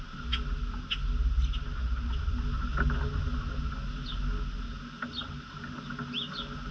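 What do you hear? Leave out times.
Squirrel eating seeds close to the microphone, with small sharp crunching clicks now and then, over a low uneven rumble. Short high bird chirps come again and again in the background.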